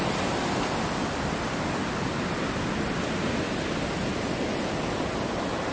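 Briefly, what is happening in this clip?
Surf breaking and rushing up a sandy beach around a grounded sailing yacht.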